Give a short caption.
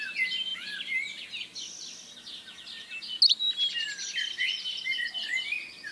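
Several songbirds singing at once in a dense, overlapping chorus of warbles and trills.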